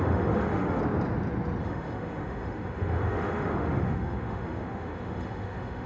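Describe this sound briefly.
Arcade & Attica Railroad freight train working the junction: railcars rolling.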